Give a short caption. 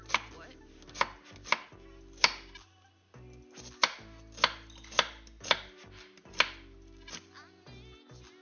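A tiny knife chopping onion on a miniature wooden cutting board.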